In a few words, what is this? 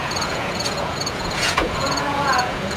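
cricket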